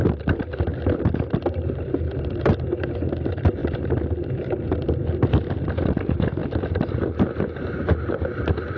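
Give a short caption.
Mountain bike descending a rough dirt singletrack: steady tyre and trail noise with frequent sharp knocks and rattles from the bike as it goes over rocks and roots.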